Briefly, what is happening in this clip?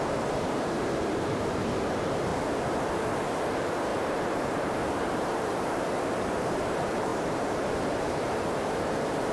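Steady rush of wind over the wing-mounted camera of a BRM Citius ultralight in cruising flight.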